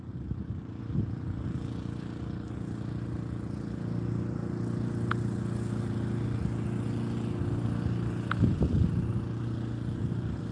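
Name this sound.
engine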